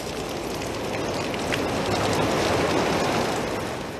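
Heavy rain pouring down onto a wet cobblestone street, a steady rushing hiss that swells a little in the middle and eases slightly near the end.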